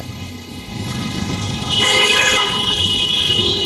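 A vehicle horn sounds about two seconds in, a held tone of well under a second, with a second horn tone near the end, over a steady rumble of street traffic.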